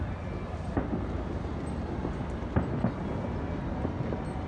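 Aerial firework shells bursting in the distance: three sharp bangs, one about a second in and two close together near three seconds, over a steady low rumble.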